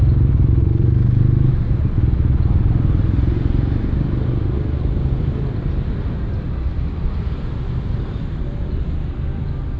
Ln., Sec., Linsen Rd., Huwei Township - At the corner of the road
Fireworks and firecrackers, Traffic sound, Baishatun Matsu Pilgrimage Procession